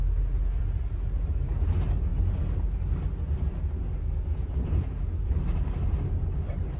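A moving bus's engine and road noise heard from inside the bus: a steady low rumble with a few brief clatters.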